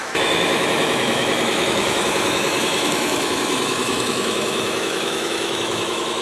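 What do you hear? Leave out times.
Radio-controlled model trucks and machinery running, with a steady mix of motor and gear whine.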